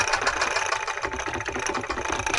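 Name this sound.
rattling furniture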